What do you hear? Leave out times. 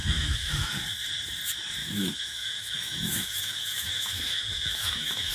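A man's low growling grunts, about five short ones spread out.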